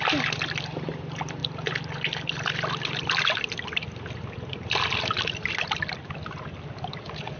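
Hands sloshing and splashing through shallow muddy water, with irregular small splashes, drips and trickles and a few sharper wet clicks, in two denser bursts around the middle.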